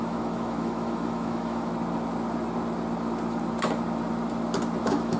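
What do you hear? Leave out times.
A few light, sharp clicks and taps of a soldering iron and clip lead working a small metal terminal, over a steady low electrical hum.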